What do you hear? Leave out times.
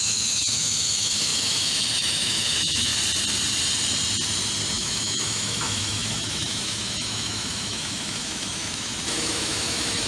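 Z-gauge model train running: a high hissing whine from the tiny locomotive's motor and wheels on the rails, its pitch dipping and rising. It fades somewhat.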